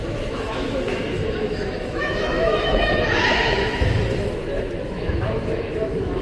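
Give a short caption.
Murmur of players and spectators talking in a large gymnasium, with sharp knocks of a ball bouncing on the hardwood floor now and then.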